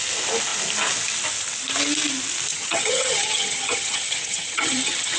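Hot oil sizzling around piyaji fritters in a pan, with light clicks of a metal slotted spoon against the pan about once a second as the fritters are lifted out.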